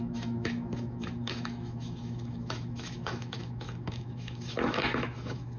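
A deck of oracle cards being shuffled by hand: scattered soft card flicks, then a short run of rapid riffling about five seconds in, over a steady low hum.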